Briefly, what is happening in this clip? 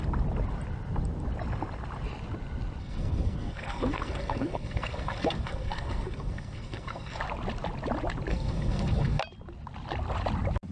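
Water splashing and sloshing around a sit-on-top kayak, with small knocks on the hull and wind on the microphone, as a hooked largemouth bass is brought up alongside and landed.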